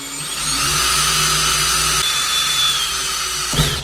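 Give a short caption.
Compact cordless drill boring a hole through the sheet-metal back panel of a CNC machine enclosure.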